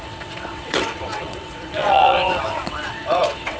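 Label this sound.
baseball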